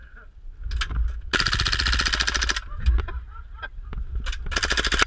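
Airsoft gun firing on full auto in two long bursts of rapid, even clicks, each a little over a second long, the second near the end, with a few single clicks between them.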